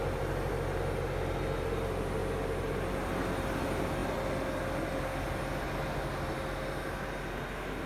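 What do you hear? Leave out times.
Diesel engine of a JCB 722 articulated dump truck idling steadily.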